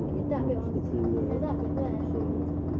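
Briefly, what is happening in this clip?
Engine drone and road noise inside a moving double-decker bus, with passengers' voices talking indistinctly throughout, the whole soundtrack pitched down.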